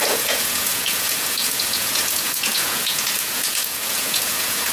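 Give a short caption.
Potato-starch-coated chicken pieces sizzling and crackling in hot oil in a nonstick frying pan, with a few sharp clicks along the way.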